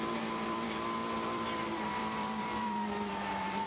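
Rally car engine running hard at high revs, heard from inside the cabin; its note holds steady, then slowly drops in pitch over the last couple of seconds.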